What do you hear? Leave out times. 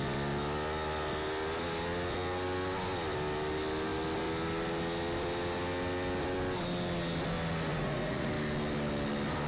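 Pit bike's small single-cylinder four-stroke engine heard up close from the bike, very loud, revving up hard again and again and dropping back in pitch between runs as it is ridden through the gears and into corners on a track.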